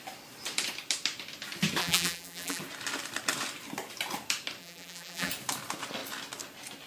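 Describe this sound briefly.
Basset hound puppy eating his food, a run of irregular crunches and clicks.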